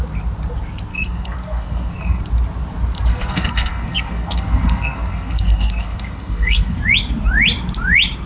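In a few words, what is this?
songbird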